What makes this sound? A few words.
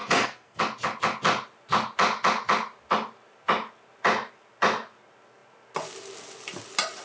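chopping knife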